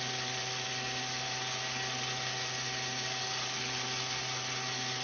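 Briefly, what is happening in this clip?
LEGO Technic spirograph machine running: a small electric motor whirring steadily through its plastic gear train, with a steady hum.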